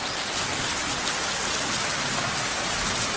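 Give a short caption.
Steady rain falling on leaves, an even hiss.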